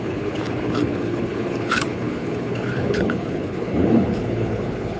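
Light metallic clicks and scrapes of fishing pliers working a hook out of a bullhead catfish's mouth: a few sharp ticks spread over several seconds, over a steady low background hum.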